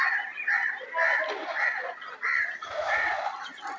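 Birds calling in the background: a string of short calls, two or three a second, fairly quiet.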